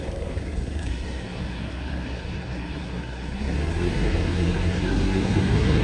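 Tractor diesel engine running steadily, getting louder about halfway through.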